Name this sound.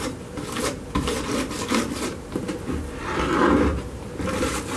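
scrubbing brush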